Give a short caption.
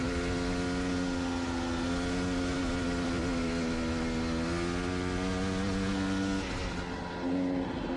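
Dirt bike engine running continuously, its pitch rising and falling with the throttle.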